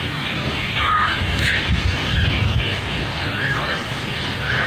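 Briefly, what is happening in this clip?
Birds calling.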